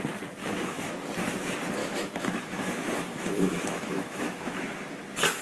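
A beagle puppy wriggles and rolls on her back on a shiny bean bag, her body and paws rustling and scratching against its slick cover. One short, sharp, louder sound comes near the end.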